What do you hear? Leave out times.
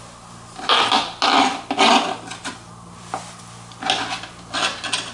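Diced orange pepper being swept and scraped by hand across a plastic cutting board and into a salad bowl. There are short scraping rubs.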